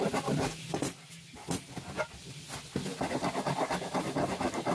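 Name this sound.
hand plane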